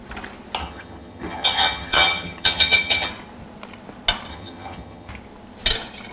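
Cutlery clinking and scraping against plates while eating: a scattered series of light, ringing clinks, the loudest about two seconds in.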